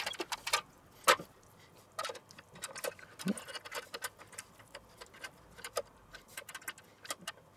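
Irregular metallic clicks and clinks as a rotisserie spit and its prong forks are handled and pushed into a whole raw chicken in a stainless steel pan. The loudest knock comes about a second in.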